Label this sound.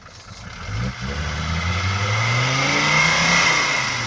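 SUV engine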